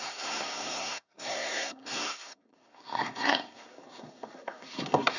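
Cordless drill driving wood screws into hardwood in two runs of about a second each, its motor whine rising in pitch as the second run ends. After a short pause, a hand tool scrapes and rubs in the wood at a screw hole.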